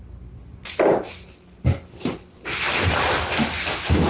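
A sharp knock about a second in and a couple of light clicks, then rustling of a cardboard box and its packing from under three seconds in as a hand reaches inside.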